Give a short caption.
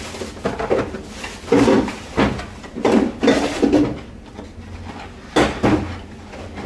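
Knocks and clatter of hands handling parts and tools on a workbench.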